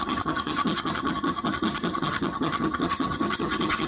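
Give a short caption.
A coin scratching the latex coating off a paper scratchcard in fast back-and-forth strokes. It comes in four stretches of scratching with short pauses between.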